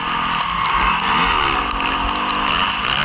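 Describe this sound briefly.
Motocross bike engine revving up and down repeatedly as it is ridden hard, heard on board with heavy wind rumble on the microphone.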